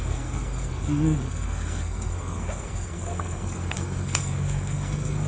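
Steady high insect trill, like crickets, under a few light clicks and rustles from watermelons and vines being handled on stony ground. A short hummed voice sound comes nearly one and a half seconds in.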